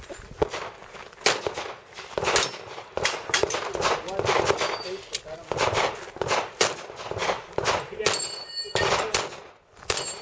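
A string of about a dozen handgun shots fired at an uneven pace, some close together in quick pairs, each with a short echo.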